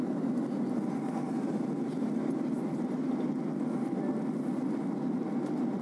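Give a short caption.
Steady cabin noise of a jet airliner at cruise altitude: an even rush of engines and airflow, with a faint constant hum above it.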